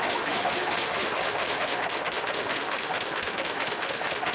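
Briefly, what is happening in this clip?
Lister CS single-cylinder stationary diesel engine running steadily, with a rapid, even clatter.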